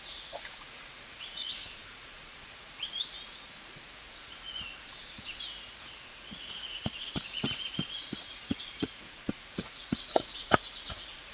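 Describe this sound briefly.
Birds chirping and singing over outdoor ambience, with scattered faint clicks.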